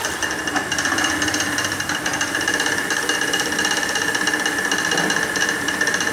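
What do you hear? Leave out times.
Electric bucket stirrer.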